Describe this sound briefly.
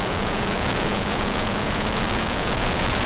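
Loud, steady rushing noise of wind and propeller on the onboard microphone of an FPV radio-control airplane in flight, with a faint motor tone that shifts up and down in pitch a few times.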